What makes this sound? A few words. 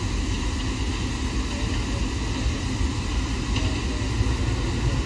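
train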